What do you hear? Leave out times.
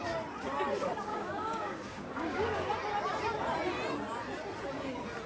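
Crowd chatter: many voices talking at once, children's among them, with no single voice standing out.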